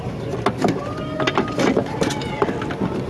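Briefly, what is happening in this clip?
Plastic clicks and scrapes of a turn-signal bulb socket being worked and twisted into the back of a Mitsubishi Strada's front lamp housing.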